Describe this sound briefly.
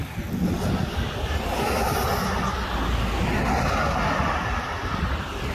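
Cars passing slowly one after another, engines running over tyre noise on asphalt.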